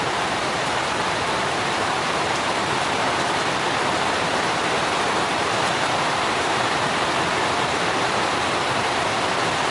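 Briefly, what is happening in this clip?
Steady rain falling on garden foliage and hard surfaces, an even hiss throughout.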